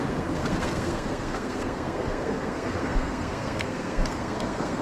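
Ocean surf washing over shore rocks, with wind on the microphone. Two short low thumps come about three and four seconds in.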